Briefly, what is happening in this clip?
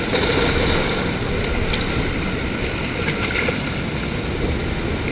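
Small waves breaking and washing over a rocky shoreline shelf.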